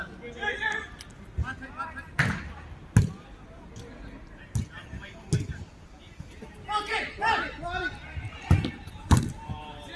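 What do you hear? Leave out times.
Football being kicked and knocked around in a 5-a-side game: about ten sharp knocks of the ball off boots and the perimeter boards, in clusters, among players' shouts and calls.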